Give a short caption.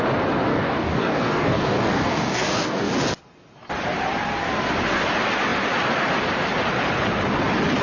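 Controlled building demolitions: a loud, continuous rumbling roar of collapsing structures and falling debris, mixed with wind noise on the microphone.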